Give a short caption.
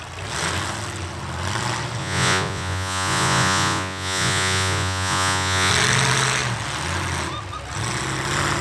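Several pickup-truck engines revving hard and unevenly, their pitch rising and falling over a loud rough wash of noise as the trucks push and ram one another in a demolition derby.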